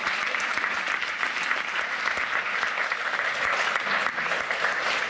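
Audience applauding steadily, the clapping of many hands.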